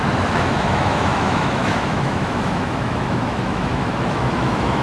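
Steady urban background noise, a constant hum of road traffic with no distinct events.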